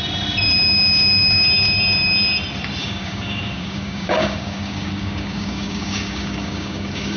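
Continuous band sealer running, its conveyor motor giving a steady hum. A high, steady tone of several pitches sounds for about two seconds near the start, and a single sharp knock comes about 4 seconds in.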